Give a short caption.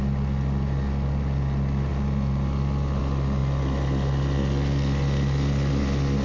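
Sharmax 4 hp petrol outboard motor running under way, driving an inflatable boat.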